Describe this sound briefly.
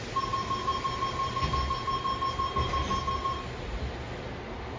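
Train door-closing warning tone.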